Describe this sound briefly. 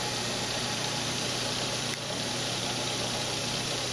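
Kalamazoo 1SMP 1 x 42 inch belt sander running steadily with no workpiece: the 1/3 hp motor hums and the abrasive belt hisses over its wheels at about 1800 surface feet per minute.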